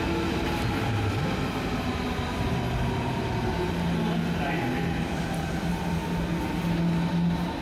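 Berlin U-Bahn F-series train standing at the platform with its doors open, its onboard equipment giving a steady hum of several low tones, with people's voices in the background.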